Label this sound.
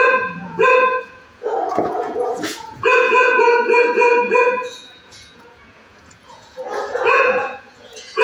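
dog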